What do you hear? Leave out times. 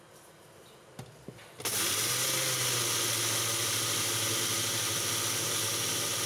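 Small electric blender motor grinding panko breadcrumbs into fine crumbs.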